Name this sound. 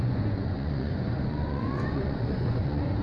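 traffic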